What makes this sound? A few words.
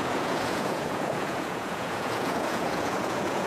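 ocean waves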